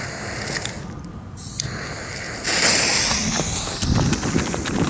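Fuse of a Nico Sweet Sixteen firework battery burning with a sputtering hiss that gets louder about two and a half seconds in. From about four seconds in, a run of sharp clicks and low thumps comes in.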